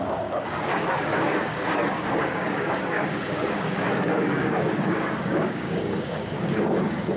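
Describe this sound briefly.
Tractor-drawn potato planter at work: a steady mechanical rumble with irregular rattling and clattering from the planting mechanism.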